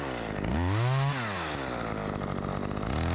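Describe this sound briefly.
Husqvarna chainsaw revving up and down in repeated blips.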